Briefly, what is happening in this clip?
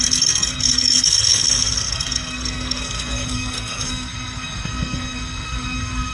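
Silver granules poured from a small boat into a graphite crucible.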